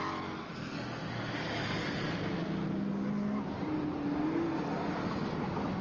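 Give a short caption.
Dirt-track stock car engines running hard around the oval.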